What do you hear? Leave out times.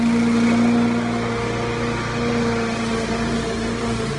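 Greenfield push mower's Briggs & Stratton 850 I/C single-cylinder engine running at a steady speed while mowing grass.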